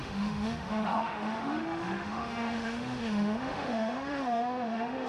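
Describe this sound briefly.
Racing buggies' engines revving hard on a dirt track, their pitch rising and falling over and over as the drivers work the throttle through the bends.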